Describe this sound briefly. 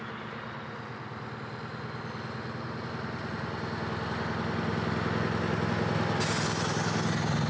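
Scania 143's V8 diesel engine pulling at low, steady revs as the truck drives up and past.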